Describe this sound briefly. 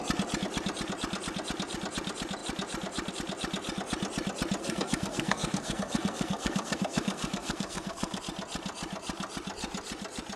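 12 hp Briggs and Stratton engine converted to run on steam, running steadily with a fast, even beat of exhaust chuffs.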